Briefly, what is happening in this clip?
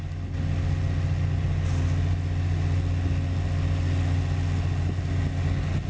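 Diesel engine of a JCB crawler excavator running steadily under load while it digs and swings soil into a dump truck: a low, constant drone whose note shifts briefly a few times as the arm works.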